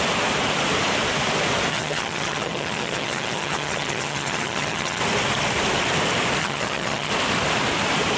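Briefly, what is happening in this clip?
A rainforest creek running, a steady, even rush of water.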